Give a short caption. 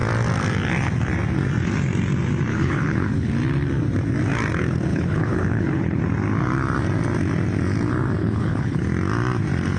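Several dirt bike engines running and revving together, their pitch rising and falling over and over as the riders throttle on and off.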